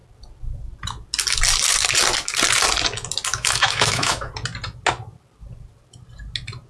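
A foil trading-card pack being torn open and crinkled, busiest about a second and a half to three seconds in, followed by scattered clicks and rustles as the stack of cards is slid out and handled.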